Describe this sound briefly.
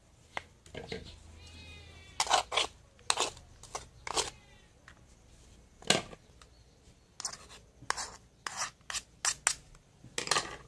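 Sliced salad vegetables tipped from small bowls into a plastic basin.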